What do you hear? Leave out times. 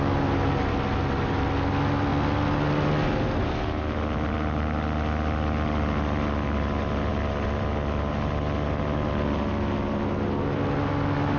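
Paramotor engine and caged propeller running at close range, its pitch rising and falling several times.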